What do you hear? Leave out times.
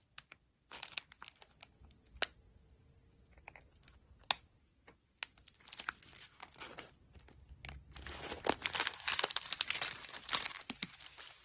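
Crinkling of a plastic cereal-bar wrapper being handled and turned over in the fingers, in several spells with short pauses between.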